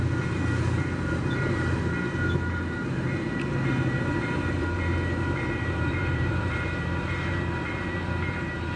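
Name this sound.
train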